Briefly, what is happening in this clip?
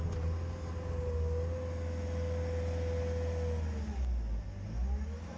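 2017 Bobcat S630 skid steer loader's diesel engine running, heard from inside the cab.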